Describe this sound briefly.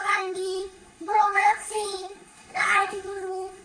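A young girl singing alone, unaccompanied, in about six short phrases of long held notes with brief pauses between them.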